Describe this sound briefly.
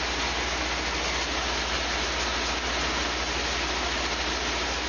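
TM-400 turbo mill running steadily as it grinds rubber film offcuts fed into its hopper.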